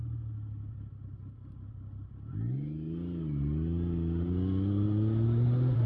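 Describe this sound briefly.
2003 Triumph Sprint ST 955i's three-cylinder engine under way, with wind noise.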